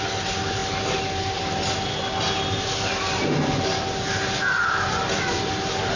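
Soft rustling of hands lifting and working through long wet hair, over a steady low electrical hum. A short louder sound comes about five seconds in.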